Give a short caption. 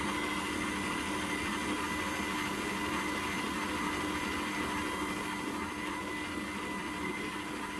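Aobosi 6L stand mixer running at speed 2, its motor making a steady whining hum as the dough hook kneads flour and water.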